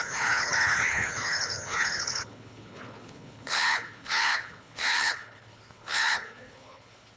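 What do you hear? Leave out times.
A dense chorus of many house crows calling over one another.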